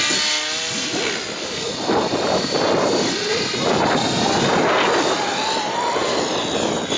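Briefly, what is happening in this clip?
Blade 700 X Pro electric RC helicopter flying aerobatics, its motor and rotor whine sweeping up and down in pitch as it manoeuvres.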